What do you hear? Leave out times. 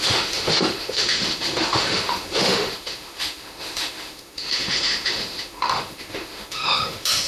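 Great Pyrenees puppy eating dry kibble from a small bowl.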